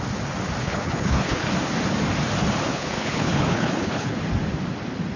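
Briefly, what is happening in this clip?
Small ocean waves breaking and washing up a sandy beach, the surf swelling and easing, with wind buffeting the microphone.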